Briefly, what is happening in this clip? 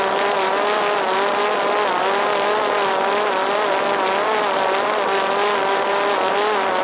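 Parrot Disco fixed-wing drone's electric motor and pusher propeller running steadily in flight, a whine whose pitch wavers slightly up and down, over a steady hiss of rushing air.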